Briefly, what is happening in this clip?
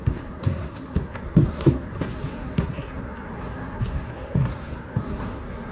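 A hand mixing thin fish slices in a wet spice-and-tamarind marinade in a stainless steel bowl. Squelching and slapping of the coated pieces, with irregular clicks and taps against the metal bowl.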